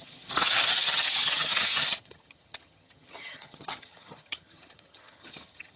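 Buffalo meat curry frying in a pan with a steady sizzle, then a loud hiss lasting about a second and a half that starts and cuts off suddenly. Light clicks and taps follow.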